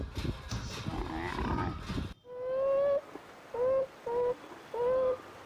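Camels' rough, rumbling grunts and groans, which cut off suddenly a little under two and a half seconds in. A sea otter's thin, high squeals follow: about five short calls, each slightly rising in pitch, with quiet gaps between them.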